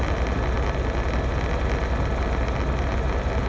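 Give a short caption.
Helicopter in flight: the rotor and engine make a loud, steady drone, heaviest in the deep bass, with a few faint steady whining tones above it.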